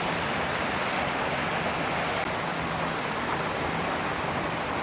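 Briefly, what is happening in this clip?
Steady, even rushing noise with no distinct sounds standing out of it.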